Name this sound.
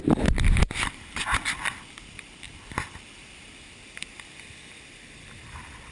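creek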